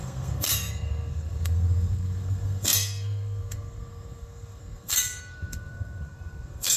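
Four shots from a Barra Schofield CO2 air revolver, about two seconds apart. Each is a sharp crack followed by the ringing ping of the pellet or BB striking a steel target.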